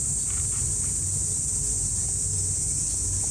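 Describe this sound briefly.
Steady high-pitched insect chorus.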